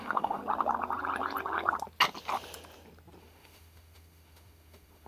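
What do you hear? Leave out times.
Milk being drunk through a straw from a glass: a few faint sips.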